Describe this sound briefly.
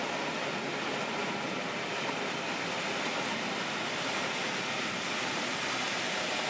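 Steam-hauled passenger train arriving at a station behind Merchant Navy class locomotive 35018 British India Line. Its coaches roll past with a steady rumble of wheels and a clickety-clack over the rail joints.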